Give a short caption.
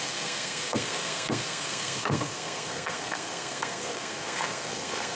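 Steady rushing hiss of a waterfall, with knocks and clacks of camping gear being set down and handled on a wooden bench.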